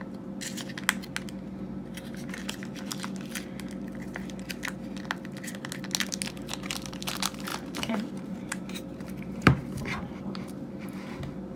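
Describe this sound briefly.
Sealed lid being peeled and torn off a small plastic toy tub by hand.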